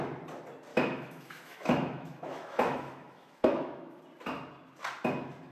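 Trowel slapping mortar into chased wall channels, about once a second, nine strokes in all. Each stroke has a sharp start that trails off quickly.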